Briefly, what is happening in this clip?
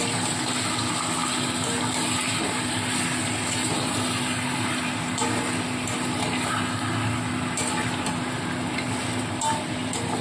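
Onions sizzling in hot oil in a wok.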